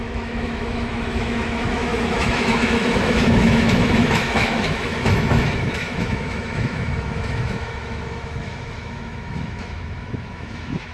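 A diesel locomotive running light as it passes close by: a steady engine drone with wheels clattering over rail joints. It is loudest about three and a half seconds in, then fades as it moves away.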